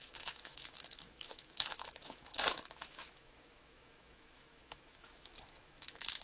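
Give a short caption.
Foil trading-card pack wrappers crinkling and being torn open by hand, in irregular spells of crackling with quieter stretches between.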